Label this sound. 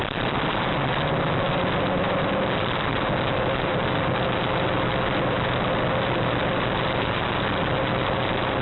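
aircraft engine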